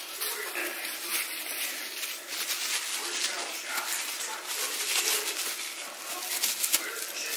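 Bubble wrap and plastic packing crinkling and rustling in quick, irregular crackles as decorations are wrapped by hand and packed into a plastic storage tote.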